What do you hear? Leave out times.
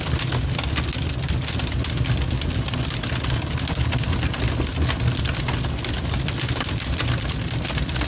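Wood fire crackling in an open fireplace: burning logs give off irregular sharp pops and snaps over a steady low rumble.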